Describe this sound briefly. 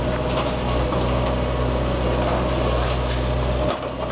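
Tracked hydraulic excavator's diesel engine running steadily under load.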